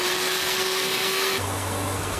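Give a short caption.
Suzuki Bandit inline-four motorcycle engine running at low speed in traffic, its note rising and falling with the throttle over a steady hiss of wind and wet-road noise.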